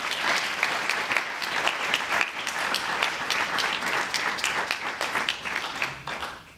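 Audience applauding, many hands clapping together, dying away just before the end.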